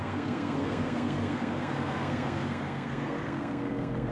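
A pack of dirt-track stock cars racing around the oval, their engines running loud and steady.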